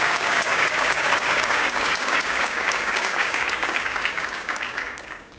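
Audience applauding in a hall, a dense patter of many hands clapping that dies away about five seconds in, leaving a few last scattered claps.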